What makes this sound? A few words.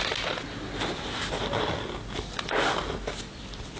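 parchment paper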